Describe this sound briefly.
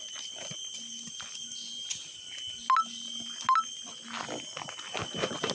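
Rainforest ambience: a steady high-pitched insect whine.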